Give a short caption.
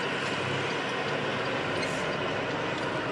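Tractor-trailer's diesel engine and road noise heard from inside the cab, running steadily as the truck rolls along the highway.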